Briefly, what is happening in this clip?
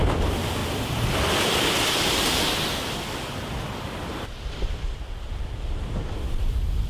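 Storm waves crashing and churning against a concrete seawall, with strong wind buffeting the microphone.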